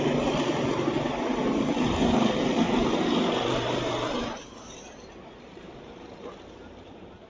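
A vehicle close by in street traffic: a loud rushing hiss with a low engine hum underneath, cutting off about four and a half seconds in.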